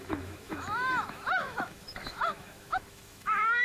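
High-pitched wailing cries of grief: a string of short cries that rise and fall, then a longer wail near the end.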